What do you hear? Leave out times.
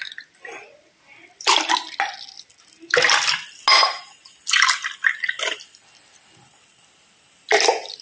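Water heating in a nonstick pan on an electric hob: irregular short drip-like pops and ticks, about eight of them, separated by quiet gaps.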